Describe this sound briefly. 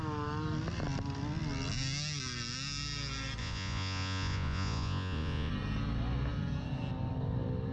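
Several enduro dirt bikes revving hard on a soaked, muddy hill climb, their engines climbing and dropping in pitch over and over as the riders fight for grip.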